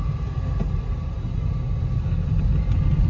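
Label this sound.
car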